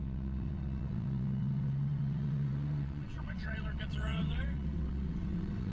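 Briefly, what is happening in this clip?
Cummins ISX diesel engine of a 2008 Kenworth W900L truck running under load, heard from inside the cab.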